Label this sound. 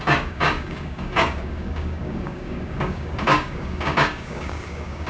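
train wheels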